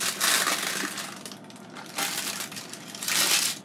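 Baking paper crinkling and rustling in several bursts as a parchment-lined baking pan is handled.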